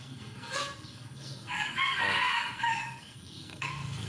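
A rooster crowing once, a long call starting a little under two seconds in and lasting just over a second.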